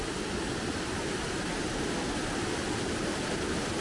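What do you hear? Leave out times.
Mountain river rushing over rocks in white water, a steady, unbroken rush.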